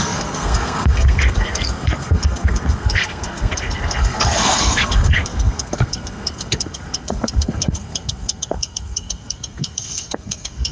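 Inside a moving vehicle's cab: low road rumble with irregular thumps and many small clicks and ticks, loudest in the first half.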